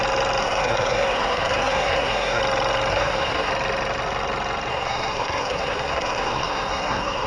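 Chevy Malibu's 1.5-litre turbocharged four-cylinder engine idling steadily with a newly replaced vacuum pump, a constant whine sitting over the idle.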